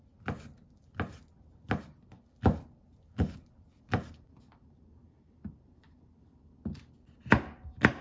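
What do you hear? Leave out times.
Kitchen knife chopping food on a wooden cutting board.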